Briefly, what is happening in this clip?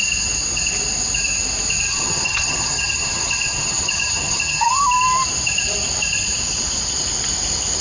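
Steady insect chorus.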